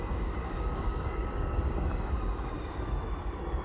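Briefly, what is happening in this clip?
BMW CE 04 electric scooter's motor whining under way, over a heavy rumble of wind on the microphone.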